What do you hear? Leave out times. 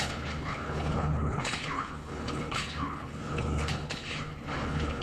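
Metal ladle and turner clanking and scraping against a large steel wok in repeated, irregular knocks as crispy fried chicken is tossed in garlic butter, over a steady low hum.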